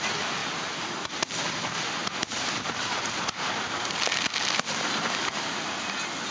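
Aerial fireworks display: several sharp bangs from bursting shells at irregular intervals, over a dense, steady hiss.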